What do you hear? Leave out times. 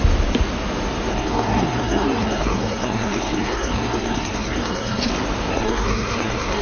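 A cricket trilling: a steady, high-pitched pulsing trill, with a couple of faint clicks underneath.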